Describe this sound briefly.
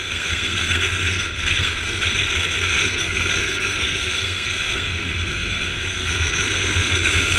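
Motorcycle riding heard from a bike-mounted camera.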